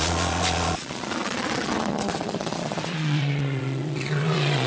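A truck engine drones steadily and cuts off abruptly about a second in. Then a car engine runs and revs, its pitch rising and falling.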